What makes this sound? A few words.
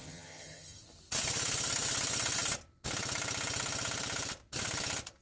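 impact wrench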